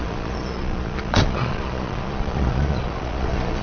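A car door shutting once, a single sharp thud about one and a half seconds in, over a low steady hum.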